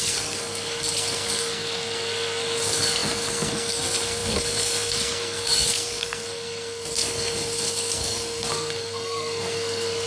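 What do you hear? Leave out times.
Vacuum cleaner running with a steady whine as its bare metal wand sucks dirt, grit and small stones off a carpet. The debris clinks and rattles up the metal tube in frequent sharp ticks.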